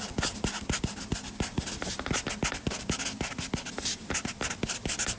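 Stylus tip tapping on a tablet's glass screen while handwriting: a quick, irregular run of faint clicks, several a second.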